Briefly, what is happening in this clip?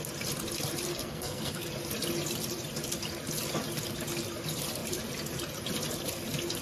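Cold tap water running steadily and splashing into a stainless steel kitchen sink as hands knead and squeeze a lump of butter under the stream: washing the buttermilk out of freshly churned butter.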